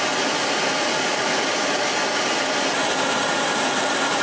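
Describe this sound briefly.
Screw-on gas canister camping stove burning under a pot.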